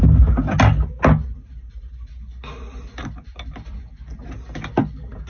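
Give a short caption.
A black rubber hose coupling is handled against a fitting on a fibreglass hull.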